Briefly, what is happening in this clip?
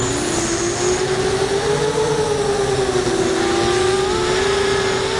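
Brushless motors and 5-inch propellers of an FPV quadcopter whining steadily, heard from a camera mounted on the frame with wind rush.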